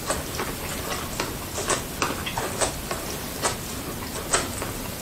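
Close-miked chewing and biting of buttered corn on the cob: faint, irregular crisp clicks and crunches, about two a second.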